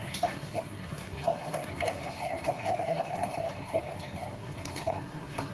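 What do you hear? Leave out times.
Water dripping and trickling, with scattered light clicks and a faint steady hum underneath.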